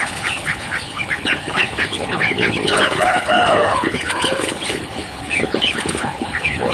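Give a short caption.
Ducklings peeping in quick, repeated short chirps throughout, with louder, longer fowl calls breaking in several times.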